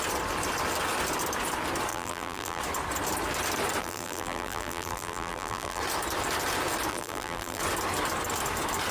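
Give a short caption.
Miniature model concrete mixer running.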